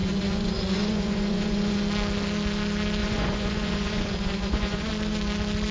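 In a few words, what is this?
aircraft motor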